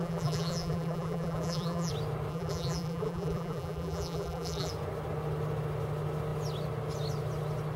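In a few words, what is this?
songbirds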